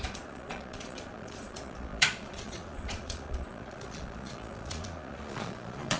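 Plastic Pyraminx puzzles being twisted by hand: irregular clicks and clacks of the pieces turning, with a sharper clack about two seconds in and another near the end.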